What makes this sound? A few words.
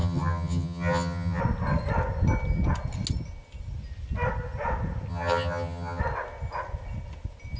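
ratchet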